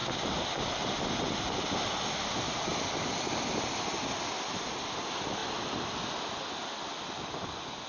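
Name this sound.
ocean waves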